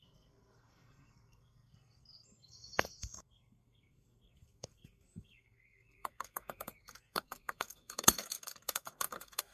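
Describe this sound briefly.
Small tactile switches clicking and clattering against a steel workbench as they are pushed around by hand.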